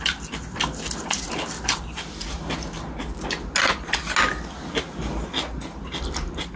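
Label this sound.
eating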